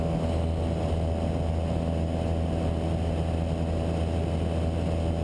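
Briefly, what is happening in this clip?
Cessna 172's engine and propeller at takeoff power through the takeoff roll and climb-out, mixed with heavy wind rush over the wing-mounted microphone.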